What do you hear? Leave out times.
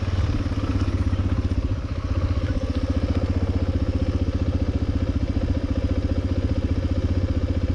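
Suzuki Djebel 250XC's single-cylinder four-stroke engine idling steadily.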